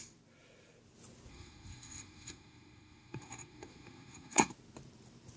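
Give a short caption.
A knife blade cutting the tape seals on a cardboard retail box: a few sharp scrapes and clicks with faint scratching between them.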